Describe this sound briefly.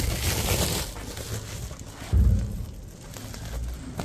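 Plastic rice sack crinkling and rustling as it is handled and folded.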